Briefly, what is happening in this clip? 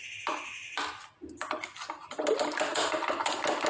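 Metal spoon stirring a thick custard-powder and milk-powder paste in a ceramic bowl: quick, repeated clinks and scrapes against the bowl, pausing a few times.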